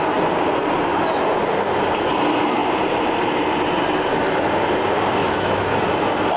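Scale RC trucks and construction machines running: a loud, steady mechanical running noise with rattling. It changes character about six seconds in.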